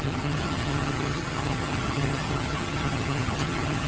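Volvo XC60 climate-control blower fan running flat out, a steady rush of air from the dash vents inside the cabin, with the engine idling underneath. The blower is stuck at this speed and ignores the fan-speed control, a fault the owner puts down to a failed blower resistor (power stage).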